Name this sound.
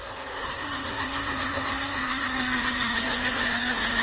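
electric drill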